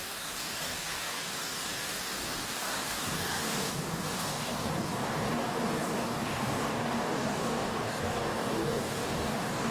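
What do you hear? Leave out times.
Tokaido Shinkansen N700A-series train passing at reduced speed through heavy snow.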